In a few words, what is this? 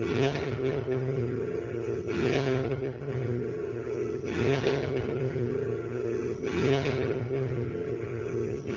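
car exhaust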